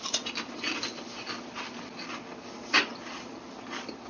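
A person chewing food with the mouth, faint small crackles and clicks, with one sharper click about three seconds in.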